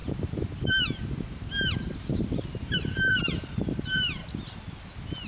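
Elk cows and calves mewing and chirping: short, high, squeaky calls that fall in pitch, coming roughly once a second and sometimes in quick pairs. Splashing water comes from the elk wading in the shallows.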